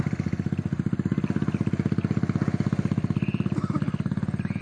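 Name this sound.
motorcycle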